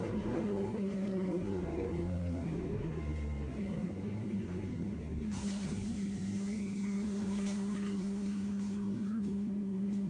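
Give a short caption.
SVARZ-MAZ-6235.00 trolleybus heard from on board: running noise over a steady electric hum, with the drive's pitch sliding down as it slows.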